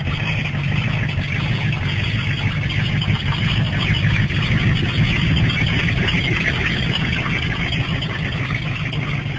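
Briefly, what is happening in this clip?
Third-generation Pontiac Firebird's Chevrolet small-block V8 idling steadily through its exhaust.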